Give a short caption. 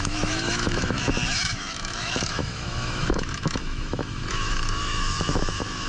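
Honda 250 motocross bike engine, heard from its onboard camera, revving up and dropping back again and again as it is ridden hard round a dirt track, with wind rushing over the microphone.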